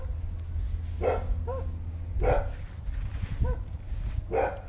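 A dog barking repeatedly, short barks about once a second.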